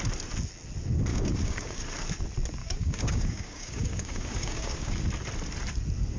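Downhill mountain bike ridden fast down a leaf-covered dirt trail: wind buffeting the microphone over the rumble of the tyres and a run of clicks and clatters from the bike, with heavier rushes about a second in and again near the end.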